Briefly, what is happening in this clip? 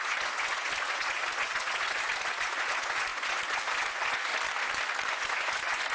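A large crowd applauding, breaking out suddenly and going on steadily.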